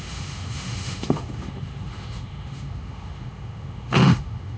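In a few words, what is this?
pig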